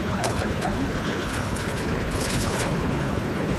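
Steady low rumble of city street traffic, with a few light clicks and taps from a bicycle being moved into place on the pavement.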